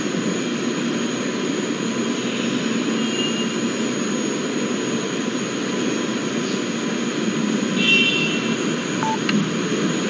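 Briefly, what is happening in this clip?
Steady low background noise of a crowded hall, with a few brief high tones now and then.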